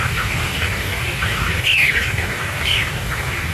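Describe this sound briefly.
A brood of young chicks peeping continuously, many short chirps overlapping, with a few louder calls standing out, over a steady low hum.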